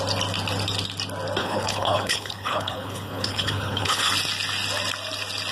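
Sliced onions sizzling in hot oil with whole spices in a pressure-cooker pan; the sizzle gets louder as they go in at the start. A steel ladle stirring them clicks and scrapes against the pan.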